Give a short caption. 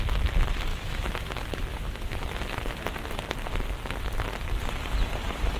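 Steady rain falling, with many individual drops ticking close by on surfaces.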